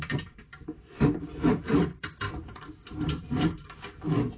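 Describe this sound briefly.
Metal bed-lift bracket hardware clicking and rattling against a wooden bed-base panel as the bracket is fitted by hand: a run of irregular, closely spaced clicks and knocks.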